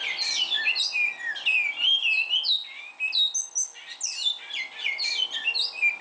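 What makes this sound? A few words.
songbird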